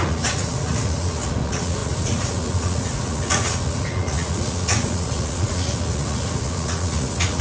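Thick bopis simmering in a large stainless steel stockpot: irregular pops of bubbles bursting over a steady low hum and hiss.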